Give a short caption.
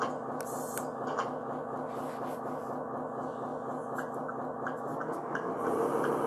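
Radio-controlled CAT 140H grader's engine sound, a diesel-like drone that idles steadily.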